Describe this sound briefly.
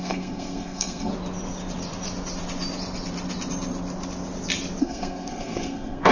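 Ground spice being shaken by hand from small jars over raw chicken and chops: quick runs of light rattling taps.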